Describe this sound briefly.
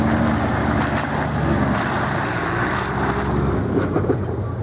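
Four-wheel drives, a Toyota LandCruiser 80 series and a Ford Escape, driving slowly along a muddy, puddled track, their engines running steadily under a broad rushing noise.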